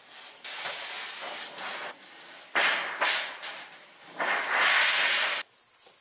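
A long 5V crimp metal roofing sheet being dragged up over the roof edge and slid into place, scraping and rattling in several noisy bursts, the loudest near the end, before the sound cuts off suddenly.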